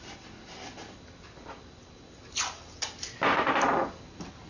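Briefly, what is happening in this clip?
Blue masking tape being pulled off the roll.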